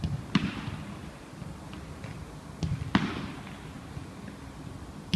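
A football struck and caught in goalkeeper's gloves three times, about every two and a half seconds, each time as a pair of thuds a fraction of a second apart.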